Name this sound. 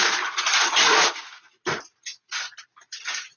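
paper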